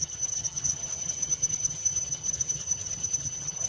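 CNC lathe cutting a metal workpiece under coolant, running steadily with a low machine hum and a constant high-pitched whine.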